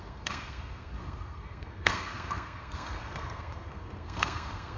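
Badminton rally: rackets hitting the shuttlecock in three sharp smacks about two seconds apart, the loudest about two seconds in, over a steady low hum.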